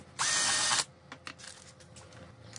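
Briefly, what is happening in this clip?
Power drill with a small twist bit boring holes through a plastic enclosure lid.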